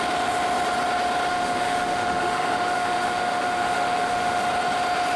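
Steam locomotive No. 461, standing and letting off steam: a continuous loud hiss with a steady tone running through it.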